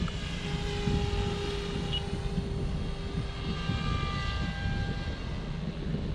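Electric OMPHOBBY M4 Max RC helicopter flying at its second headspeed, 75% throttle: a steady whine of several tones from the motor and rotors over a low rumbling noise.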